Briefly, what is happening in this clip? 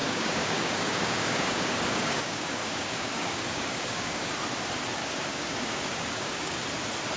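Steady loud rush of Leimaram Waterfall's falling water.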